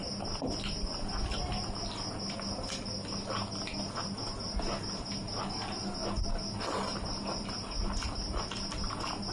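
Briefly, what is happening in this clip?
Eating by hand from metal plates: fingers mixing rice and curry, chewing, and small clicks and taps on the plates.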